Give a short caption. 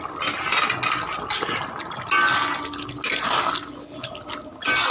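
Potato, potol and prawn curry bubbling as it simmers and reduces in a kadai.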